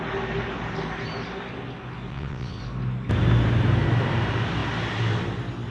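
A motor engine runs steadily with a low hum and hiss, louder after about two and a half seconds in.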